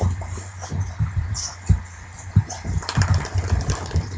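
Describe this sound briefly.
A small dog drying herself after a bath by rubbing and rolling her body on towels on the floor: irregular soft thumps and cloth rustling.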